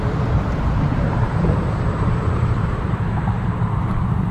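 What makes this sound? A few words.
road traffic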